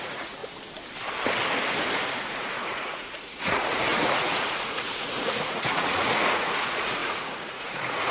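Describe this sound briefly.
Ocean surf.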